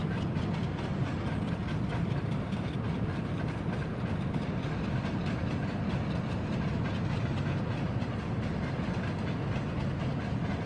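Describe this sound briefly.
A diesel engine running steadily, low-pitched and unchanging in level.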